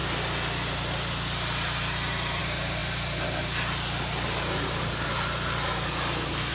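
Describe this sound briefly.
Kranzle K1322TS electric pressure washer spraying: the loud, steady hiss of its high-pressure water jet blasting a tire and wheel well.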